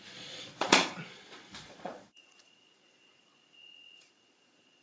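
Noisy, close movement sounds with one sharp, loud knock about a second in. Then, after a sudden drop, crickets chirping in a faint, steady high trill.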